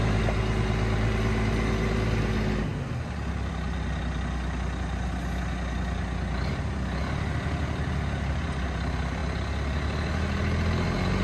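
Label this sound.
truck engine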